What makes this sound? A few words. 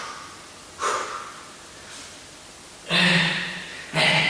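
breathing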